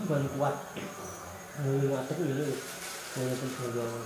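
A man's voice in several short utterances, low-pitched and broken by pauses.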